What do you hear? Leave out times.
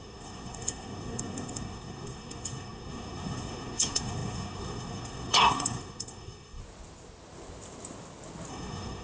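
Wood-and-charcoal fire crackling under a pot of boiling water, with irregular pops and a few louder snaps.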